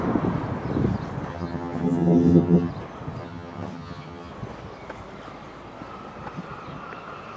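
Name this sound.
ambience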